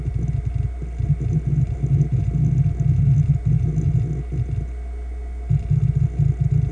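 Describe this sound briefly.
Fujitsu MEA3320BT 3,600 RPM laptop-size hard drive spinning with a steady low hum.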